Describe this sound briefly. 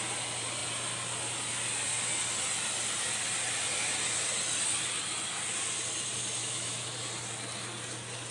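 Construction machinery running steadily on a grouting site: a constant low hum under a broad hiss, without a break or change in pace.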